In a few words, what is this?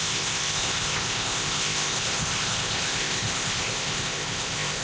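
frying noodles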